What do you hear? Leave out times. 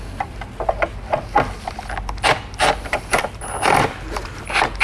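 Irregular clicks, taps and scraping of hard plastic and metal as screws are worked out of a trolling motor's plastic side cover with a cordless drill-driver.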